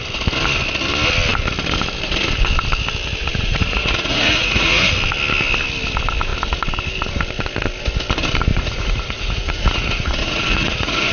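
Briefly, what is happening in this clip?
Off-road motorcycle engine heard from on the bike while riding a dirt trail, its pitch repeatedly rising and falling with throttle and gear changes.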